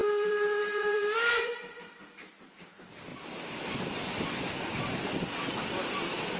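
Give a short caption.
Class 50 steam locomotive 50 622 working a train with a loud, steady rush of steam and hiss.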